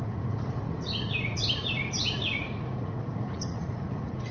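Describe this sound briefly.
Wild songbirds singing and calling.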